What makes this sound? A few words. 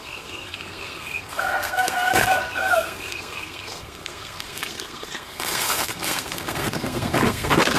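rooster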